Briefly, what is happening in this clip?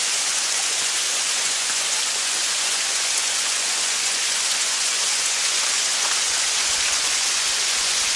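Steady rain falling, an even hiss with a few sharp drop ticks.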